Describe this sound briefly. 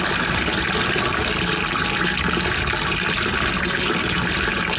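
A thin stream of water pouring from a pipe spout into a cement fish pond, splashing steadily on the water surface.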